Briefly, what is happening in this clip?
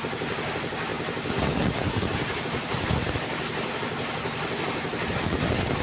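Sawmill band saw running steadily.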